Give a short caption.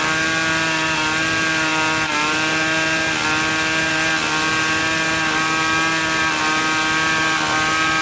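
Two-stroke chainsaw with a long bar running at high, steady revs while ripping lengthwise along a merbau log, its engine pitch dipping slightly now and then.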